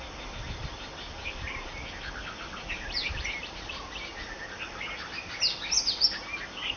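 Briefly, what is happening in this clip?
Wild birds chirping and calling, many short high notes overlapping, over a faint steady hiss.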